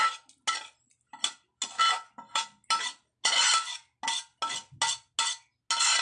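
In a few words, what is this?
pan scraping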